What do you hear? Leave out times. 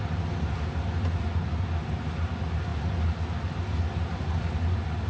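Steady low hum with an even hiss underneath, unchanging throughout.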